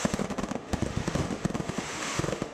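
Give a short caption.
Aerial fireworks bursting in a rapid, unbroken run of bangs and crackling.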